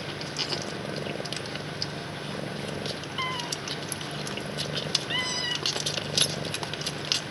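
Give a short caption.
Soft, steady purring from a Sphynx mother cat nursing her two-week-old kittens, pulsing with each breath, over faint small clicks.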